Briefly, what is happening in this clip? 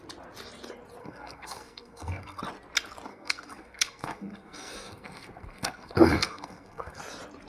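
Close-miked chewing and lip-smacking as a man eats mutton and rice with his fingers.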